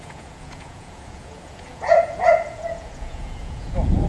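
A dog barking twice, two short sharp barks about half a second apart, around two seconds in.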